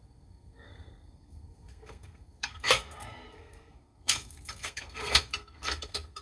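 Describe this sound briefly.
Metal tools and parts clinking and knocking in a string of separate short strikes, as in mechanical work on a car.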